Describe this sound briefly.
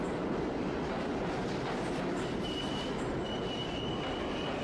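Budd R32 subway cars running into an underground station, a steady noise of steel wheels on rail.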